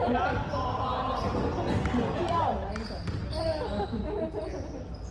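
Basketball bouncing on a hard indoor court floor during play, a few separate thuds, with players' voices calling out in an echoing sports hall.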